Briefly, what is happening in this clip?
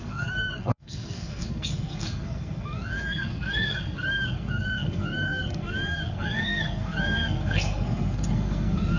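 Baby macaque crying.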